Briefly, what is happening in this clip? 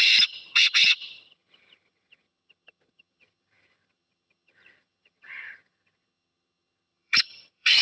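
Male black francolin calling.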